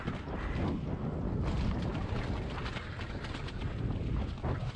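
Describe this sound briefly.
Mountain bike ridden fast down a dirt trail covered in wet leaves, heard from a camera mounted on the bike or rider. Steady wind rush and low rumble, with frequent knocks and rattles as the bike goes over bumps and roots.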